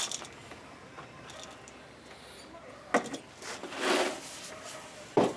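Handling sounds of a foil coffee bag and metal containers on a workbench: a few brief rustles and clicks with quiet between, a half-second rustle a little past the middle, and one sharp knock near the end as something is set down.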